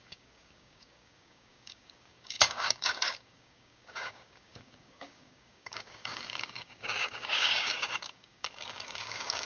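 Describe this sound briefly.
Die-cast Tomica Lamborghini Aventador toy car pushed back and forth across a tabletop.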